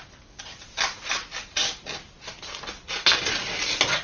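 A freshly sharpened blade slicing into a sheet of paper, a test of the edge. It makes several short papery cutting strokes, about one a second.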